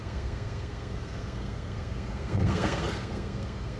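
Steady low background rumble, with one short, louder burst of noise about two and a half seconds in.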